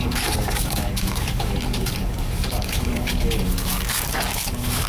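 Paper sleeves and a CD in a clear plastic sleeve being handled: soft rustling with light clicks and scrapes, briefly louder a little past three and a half seconds in.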